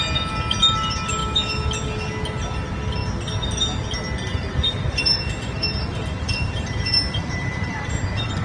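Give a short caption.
Chiming, bell-like tones ringing and overlapping, several held notes at once with light tinkling strikes above them, over a steady low rumble.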